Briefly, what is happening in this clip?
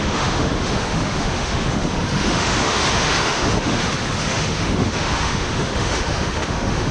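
Sea surf washing and breaking over shoreline rocks, with wind buffeting the microphone. Steady and loud, swelling as waves come in.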